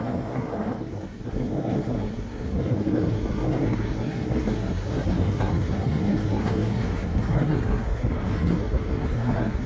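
Wind buffeting the microphone over the running noise of a moving train locomotive: a loud, steady rush of noise that dips briefly about a second in.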